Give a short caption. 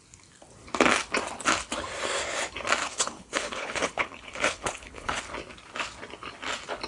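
A person biting into and chewing napa cabbage kimchi with rice, with crisp, irregular crunches throughout.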